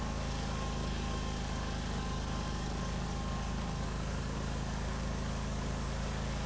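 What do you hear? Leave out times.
Briggs & Stratton Vanguard 21 hp V-twin engine of a Steel Green sprayer-spreader running steadily at constant speed.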